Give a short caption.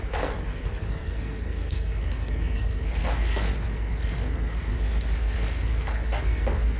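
Crickets trilling steadily, with about eight sharp crackles from the burning wood fire scattered through and a low steady rumble underneath.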